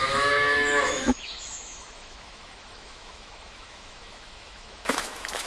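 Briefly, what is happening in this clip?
A cow mooing.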